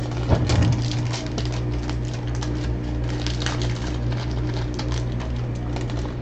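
Plastic card sleeves being taken out and handled: a run of light crinkling rustles and small clicks, over a steady low hum.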